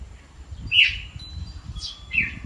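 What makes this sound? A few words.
bulbul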